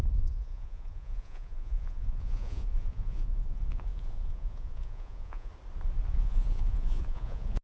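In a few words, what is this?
wind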